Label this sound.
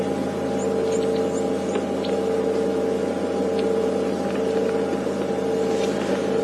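hum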